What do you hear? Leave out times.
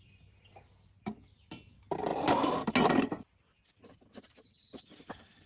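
Birds chirping outdoors over close handling sounds of making a pie-iron sandwich, such as small clicks, taps and a knife spreading on bread.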